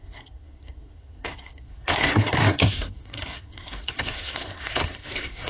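Cardstock pieces being handled and slid on a craft mat: quiet at first, then a sudden loud rustle and scrape about one and a half seconds in, followed by lighter scratchy handling sounds.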